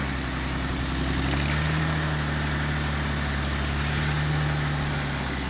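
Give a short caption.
The six-cylinder Volvo engine of a home-built tractor runs as it pulls a loaded firewood trailer, its engine note stepping up and down several times and growing louder as the tractor comes closer.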